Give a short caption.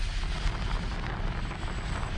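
Wind buffeting the microphone over a low, steady rumble of vehicle engines.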